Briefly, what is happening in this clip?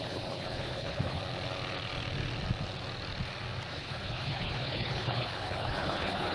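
Steady low engine drone under a rushing wash of noise.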